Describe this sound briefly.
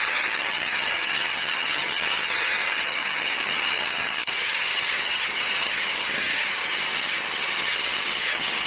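Angle grinder grinding the edge bevel of a steel machete blade made from an old circular saw, giving a steady loud grinding hiss. Its tone changes abruptly several times.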